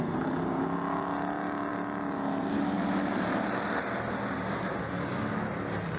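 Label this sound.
race truck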